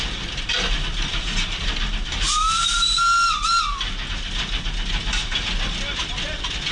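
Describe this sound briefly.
Footplate noise of a steam locomotive under way.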